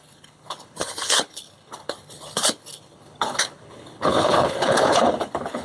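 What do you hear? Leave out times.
Thin cardboard packaging boxes being ripped apart by hand: repeated tearing and crackling of paperboard in irregular bursts with short pauses between them.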